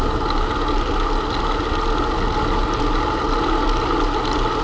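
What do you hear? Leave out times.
Steady wind and road noise on a bicycle-mounted camera's microphone while riding, strongest in the low end and unbroken throughout.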